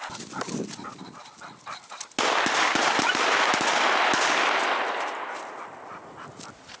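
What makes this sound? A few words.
dog, shotgun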